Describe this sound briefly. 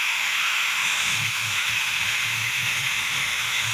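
Dirt bike engines revving unevenly as riders fight up a steep, muddy climb.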